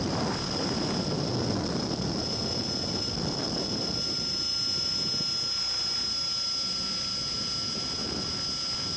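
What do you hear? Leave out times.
Electric Align T-REX 600E RC helicopter heard from the camcorder mounted on it in flight.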